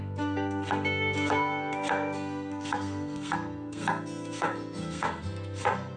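Kitchen knife slicing a peeled raw potato on a wooden cutting board: about ten sharp chops at a steady pace, a little under two a second, each blade stroke knocking on the board.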